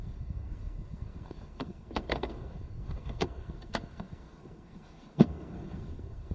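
Clicks and knocks of a car's rear centre-console storage lid being opened, closed and handled, a series of sharp clicks with the loudest knock near the end, over a low steady rumble.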